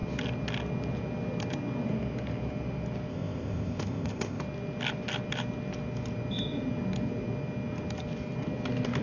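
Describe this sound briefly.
Typing on a computer keyboard: irregular runs of key clicks with short pauses between them, over a faint steady hum.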